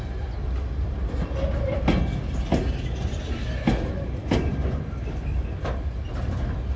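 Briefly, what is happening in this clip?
Freight train of covered hopper wagons rolling past close by: a steady rumble of wheels on rail, broken by an uneven run of sharp clicks and knocks as the wheels pass over rail joints.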